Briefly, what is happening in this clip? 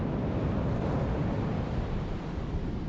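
Surf breaking and washing up a sandy beach, a steady rushing wash, with wind buffeting the microphone.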